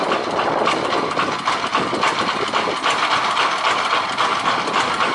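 A motor running steadily with a fast, even rattle.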